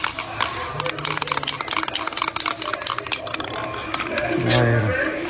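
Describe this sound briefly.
An aerosol spray-paint can spraying black paint onto a plastic motorcycle tail fairing.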